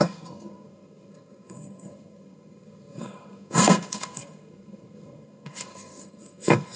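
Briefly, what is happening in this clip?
Cleaver chopping bitter melon on a cutting board.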